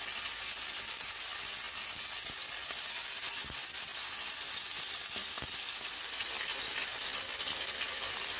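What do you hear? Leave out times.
Seasoned chicken breasts searing in hot oil in a frying pan.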